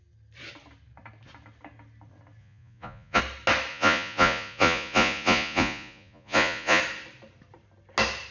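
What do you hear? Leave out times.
A hammer knocks a Ford 9-inch third member down into its axle housing, seating the centre section.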